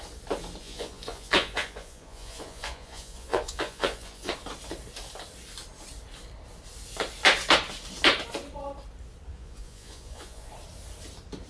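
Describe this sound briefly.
Small sharp clicks and ticks of metal tweezers and the plastic lens-barrel parts of a Sony DSC-QX10 camera being handled and pried apart.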